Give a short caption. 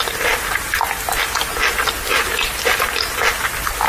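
Close-miked eating sounds: a dense, continuous run of small wet clicks and smacks from chewing chicken curry and rice, mixed with the squelch of fingers working the curry-soaked chicken on the plate.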